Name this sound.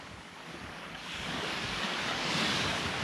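ocean waves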